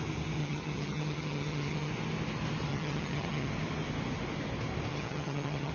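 An Isuzu box truck's diesel engine runs steadily as the truck drives through floodwater, with the rush and splash of water pushed aside by its wheels.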